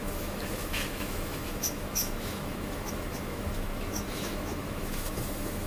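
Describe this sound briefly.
Dip pen nib scratching on paper in short, quick inking strokes, heard as scattered small scratchy ticks.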